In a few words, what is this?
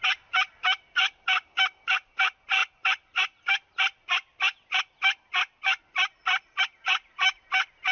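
bird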